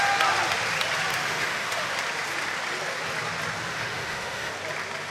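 Arena crowd applauding at the end of a kickboxing bout, the applause slowly dying down.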